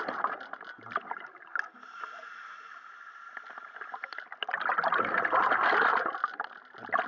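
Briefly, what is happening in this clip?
Scuba diver breathing underwater through a Mares regulator.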